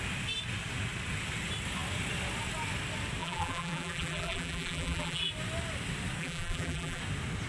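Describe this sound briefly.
Traffic jam of motorbikes and scooters: many small engines idling and creeping forward as a steady low rumble, with people's voices in the background and a couple of brief clicks.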